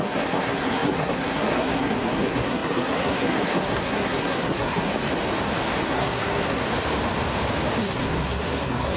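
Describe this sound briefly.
Freight train cars rolling steadily along the rails: a continuous rumble and wheel noise.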